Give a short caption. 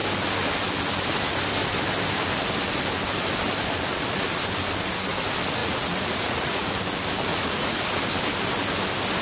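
Water running and churning in a stainless steel sink under a flowing-water ultrasonic cleaning system: a steady, even hiss with a faint high whine above it.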